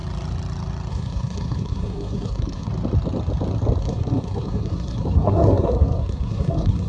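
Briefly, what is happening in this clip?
A small engine running steadily as a low, even drone.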